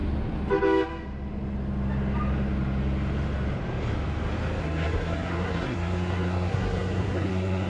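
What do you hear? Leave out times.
Hino 500 truck's diesel engine running steadily while driving, heard from inside the cab.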